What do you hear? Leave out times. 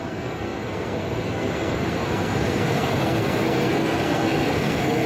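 Passenger train passing close at speed.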